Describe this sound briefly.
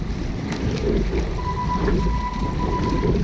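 Wind buffeting the microphone over water rushing along the hull of a rowing shell under way, with the pulse of the strokes and a few light knocks.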